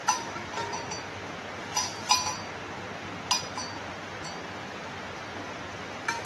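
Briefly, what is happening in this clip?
Small cowbell on a grazing cow's neck clinking irregularly as the animal moves its head, short metallic rings coming a few at a time with gaps between, faint over a steady hiss.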